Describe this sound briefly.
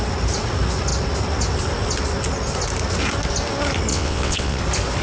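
Honeybees buzzing around an open hive, with scattered light clicks and small knocks, over a steady low rumble.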